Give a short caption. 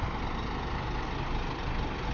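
Scania K410EB6 coach's six-cylinder diesel engine idling steadily.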